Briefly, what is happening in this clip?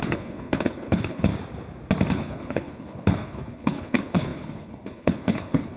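Aerial firework shells bursting in a rapid barrage, bang after bang overlapping.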